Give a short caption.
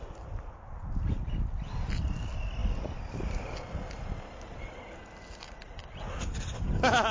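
Battery-electric radio-controlled basher truck driving on asphalt, its motor whine faint and falling in pitch in the later part, under heavy low wind rumble on the phone's microphone.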